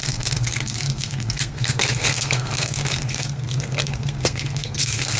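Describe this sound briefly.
Foil wrapper of a Pokémon TCG booster pack crinkling as it is handled and torn open by hand, a run of small crackles.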